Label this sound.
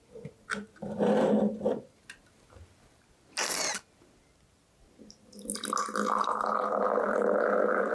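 pouring drink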